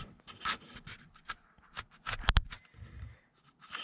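Handling noise on a GoPro camera: scattered rubbing, scraping and clicking as it is moved, with a sharp double click about halfway through.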